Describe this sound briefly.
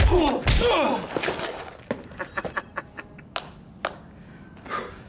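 Blows landing in a fist-and-kick fight.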